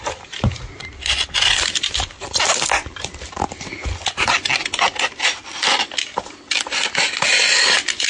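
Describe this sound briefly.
Brown paper parcel wrapping and clear packing tape being torn and crinkled by hand as the parcel is opened, in irregular rustling bursts. One sharp knock.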